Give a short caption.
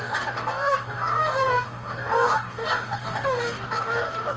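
Canada geese honking in many overlapping calls as they chase and fight each other, the agitated calling of territorial aggression.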